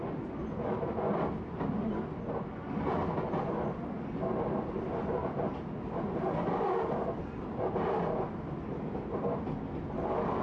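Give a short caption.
Running noise heard from inside a former Kintetsu 16000 series electric train under way. The wheels clack over rail joints again and again above a steady rumble and hum.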